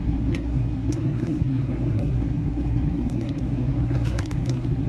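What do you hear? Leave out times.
Ruffles potato chips crunching while being chewed, with a steady low hum underneath.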